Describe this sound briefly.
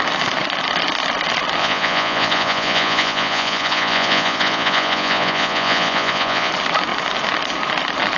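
Steady wind rush and tyre noise from a road bicycle riding on asphalt, heard through a rear-facing camera mounted on the bike.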